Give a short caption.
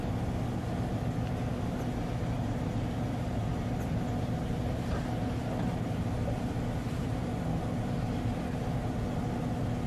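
Steady low mechanical hum, like a fan or motor.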